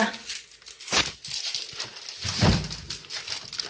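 Plastic-wrapped food being moved around on refrigerator shelves: crinkling plastic, a sharp knock about a second in and a heavier thump past the middle as things are set down.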